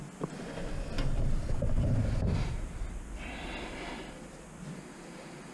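A few knocks and thumps of a wrench being worked on a fender bolt under an old car, the sharpest about two seconds in, followed by a short rushing hiss.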